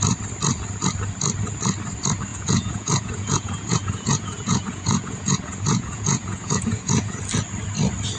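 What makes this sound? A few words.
cat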